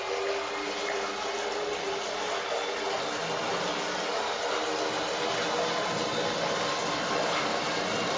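Liquid churning and splashing in a toothpaste mixing tank as its high-shear homogenizer head and scraper agitator spin, with a steady machine hum underneath.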